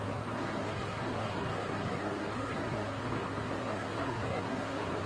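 Tractor engine running at a steady idle while the three-point hitch hydraulics raise the steel mesh carry basket.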